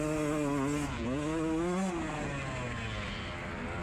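Beta 125 two-stroke single-cylinder enduro motorcycle engine revving hard under throttle while being ridden. Its pitch climbs to a peak about two seconds in, then falls away as the throttle closes.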